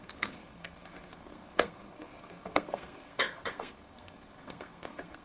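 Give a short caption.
Scattered light clicks and taps of a Phillips screwdriver and small screws as screws are driven to fasten a burr grinder's gearbox and motor assembly to its plastic frame.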